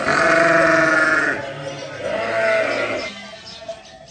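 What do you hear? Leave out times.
A flock of sheep bleating.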